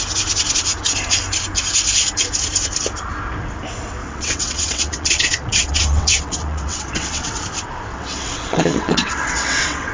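Quick, irregular rubbing strokes as dust is wiped off the plastic parts of an opened fan heater, coming in bursts with a short lull about four seconds in.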